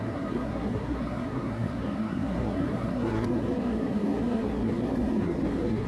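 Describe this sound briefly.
A steady low hum runs throughout.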